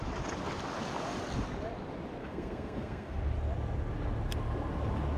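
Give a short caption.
Waves washing against jetty rocks, with wind on the microphone.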